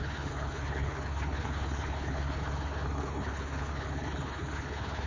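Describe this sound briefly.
Diesel engine of heavy construction machinery running steadily at an even pitch.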